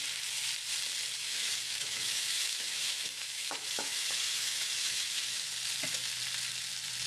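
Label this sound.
frying onions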